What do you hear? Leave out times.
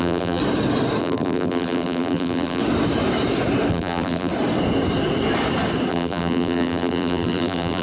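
R160 subway train running through the tunnel: a steady rumble of wheels on rail, with sharp clicks over rail joints.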